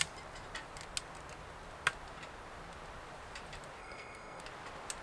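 Freshly lit kindling fire crackling inside a closed steel wood stove: a few scattered sharp pops and clicks, the loudest a fraction of half a second in and another about one and a half seconds in.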